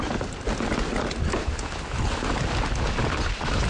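Mountain bike descending a rocky trail: the tyres crunch over rocks and the bike rattles and knocks irregularly, with a steady low rumble of wind on the microphone.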